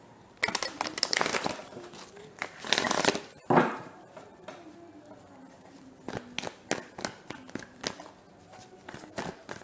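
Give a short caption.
A deck of tarot cards being shuffled by hand.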